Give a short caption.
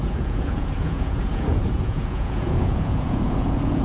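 Airboat engine and propeller running, a loud steady drone.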